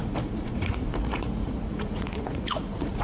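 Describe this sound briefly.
Chewing a mouthful of sushi roll, with frequent sharp crunches and wet mouth clicks at an irregular pace.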